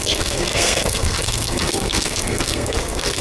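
Rice and fish curry gravy being mixed by hand, close to the microphone: soft, irregular wet squishes and small crackles.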